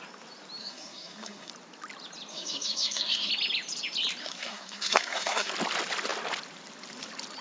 Walking Holme Dog Bath
A dog enjoying the water and a loving owner not wanting to get wet.
19 April 2011, 13:14